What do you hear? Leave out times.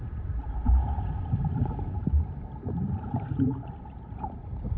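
Muffled underwater rumbling and bubbling as a swimmer in a wetsuit thrashes below the surface.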